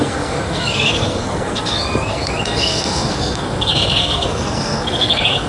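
Songbirds calling over steady outdoor background noise: many short high chirps and quick sliding whistled notes, with three short, rapid buzzy trills at the start, past the middle and near the end.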